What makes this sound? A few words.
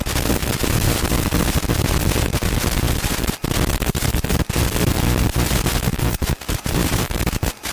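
radio static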